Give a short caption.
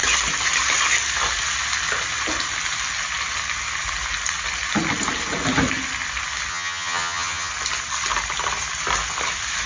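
Minced garlic and spring onion sizzling in hot oil in a frying pan.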